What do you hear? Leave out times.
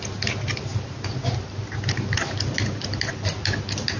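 A squeezed cosmetic bottle dispensing product in dabs onto clear slime.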